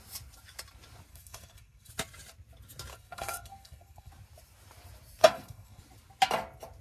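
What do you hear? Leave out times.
Metal camp cookware handled: many separate clinks and knocks of pots, lids, cups and a steel vacuum flask.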